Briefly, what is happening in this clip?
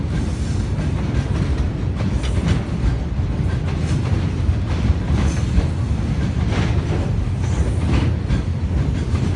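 Loaded Roll-on Roll-off freight train of lorries on flat wagons rolling past: a steady rumble of steel wheels on the rails, with the wheels clacking over the rail joints.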